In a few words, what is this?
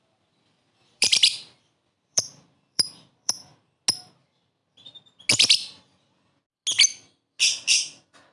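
lovebird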